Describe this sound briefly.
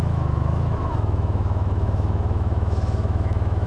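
Motorcycle engine running at low speed in slow traffic, a steady low rumble throughout.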